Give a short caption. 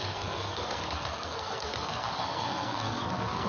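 HO scale model train with passenger coaches running along the track: a steady rolling whir of its wheels on the rails.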